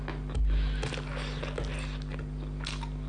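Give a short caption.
Close-miked biting and chewing of fried chicken: crunches of the crispy breaded skin and wet mouth sounds, with a few sharp cracks spaced irregularly through.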